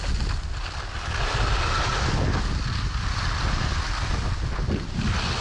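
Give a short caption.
Wind buffeting the camera microphone while skiing downhill, with skis scraping over hard, icy groomed snow.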